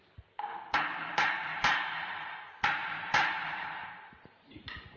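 Five blows of a claw hammer on a wooden stair skirt board, each with a short ringing decay. Three come about half a second apart, then after a pause two more.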